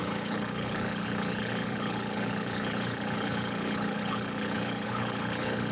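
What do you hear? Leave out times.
Small fishing boat's engine running steadily.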